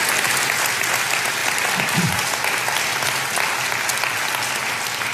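Audience applauding, a steady patter of many hands clapping that slowly dies down toward the end.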